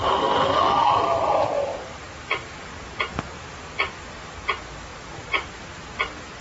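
Nissin Cup Noodle robot timer's small motor whirring for about two seconds as its arms fold back into the cup. It then ticks steadily from its speaker, a bit under one and a half ticks a second, with one sharper click among them.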